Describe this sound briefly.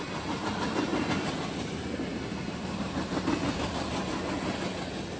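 Freight cars of a passing mixed freight train, covered hoppers and tank cars, rolling by at speed: a steady rumble and rattle of steel wheels on the rails, swelling in loudness several times as the cars go past.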